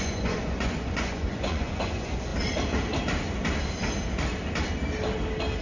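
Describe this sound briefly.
JR East E655 series "Nagomi" train running past on a station track, its wheels clicking over the rail joints in a long run of sharp clicks over a steady rumble.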